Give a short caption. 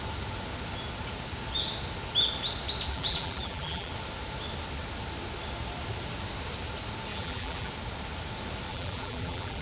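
Thin, very high bird calls in the forest.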